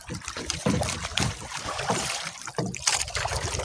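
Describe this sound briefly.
Sea water sloshing and splashing against the hull of a small outrigger boat, with scattered knocks and rustles as a fishing handline is hauled in by hand.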